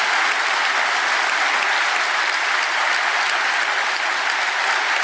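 Large audience applauding steadily: dense, even clapping that holds at one level throughout.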